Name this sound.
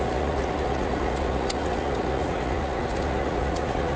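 diesel locomotive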